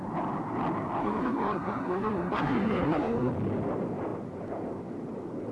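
Aircraft bomb exploding on impact: a long, loud rumbling blast with crackle, swelling about half a second in and slowly dying away.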